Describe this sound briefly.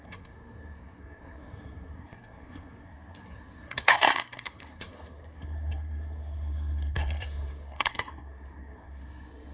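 Metallic clinks and clatters from handling a reloading press and brass .45 Long Colt cartridges.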